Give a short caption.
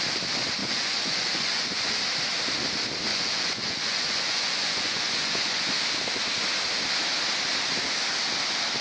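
Waterfall rushing steadily, heard up close in its spray.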